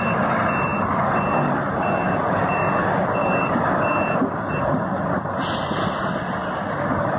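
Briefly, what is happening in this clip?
Large Volvo crawler excavator's diesel engine and hydraulics running under load while it digs and loads a dump truck.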